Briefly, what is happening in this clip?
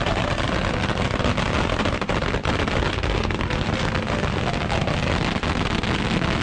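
Long strings of firecrackers (bianpao) going off in a loud, dense, unbroken crackle, lit to set fire to the pile of joss paper under the king boat.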